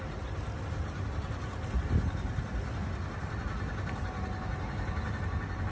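Small abra boat under way on a canal: a steady low rumble, with a brief thump about one and a half seconds in.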